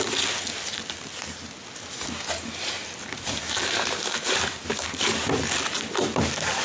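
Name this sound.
slime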